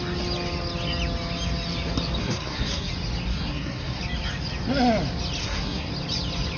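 Small birds chirping again and again in the surrounding trees, over a steady outdoor background hum, with one short, lower call about four and a half seconds in.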